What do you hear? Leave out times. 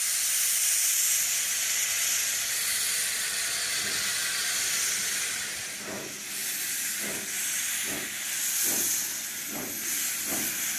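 Steam locomotive 1077 pulling away from the station: a steady hiss of steam blowing from its open cylinder cocks.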